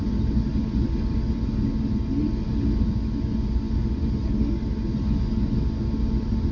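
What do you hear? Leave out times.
Steady hum and hiss with a low rumble, picked up by a security camera's built-in microphone.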